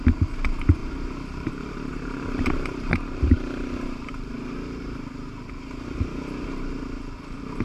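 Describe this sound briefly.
Dirt bike engine running steadily at low trail speed.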